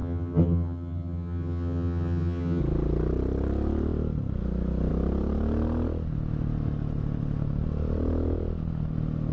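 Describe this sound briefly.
KTM 690 SMC R supermoto's single-cylinder engine pulling hard through an open exhaust with its dB-killer baffle removed, rising in pitch in three accelerations with a sharp drop at each gear change.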